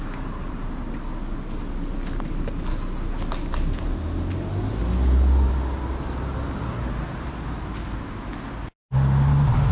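Wind buffeting a small action-camera microphone that has no wind cover, over road traffic, with a car passing about four and a half to five and a half seconds in. The sound cuts out for a moment near the end.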